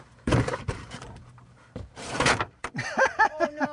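A small hinged shelter door being handled: a scraping knock about half a second in and a louder sharp clatter near two and a half seconds.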